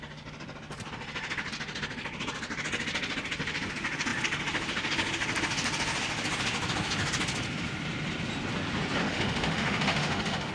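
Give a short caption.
Bulleid Pacific steam locomotives hauling trains.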